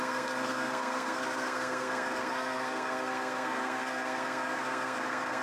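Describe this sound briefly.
Electric motor and hydraulic pump of a scrap-tin baling press running with a steady hum.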